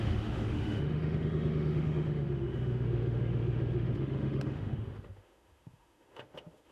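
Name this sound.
truck engine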